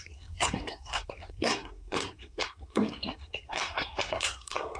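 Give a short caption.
Close-miked chewing and biting of chole bhature (fried bread with chickpea curry) and raw green chilli: a dense, irregular run of wet smacks and sharp crunches.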